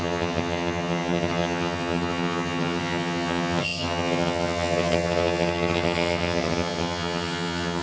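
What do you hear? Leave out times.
Several farm tractors, vintage and modern, driving slowly past one after another with their diesel engines running steadily at low revs.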